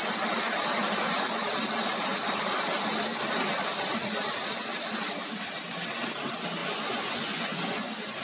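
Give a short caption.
CO2 laser cutter cutting and engraving plywood, heard as a steady high air hiss from the air assist blowing through the cutting head and the fume extraction.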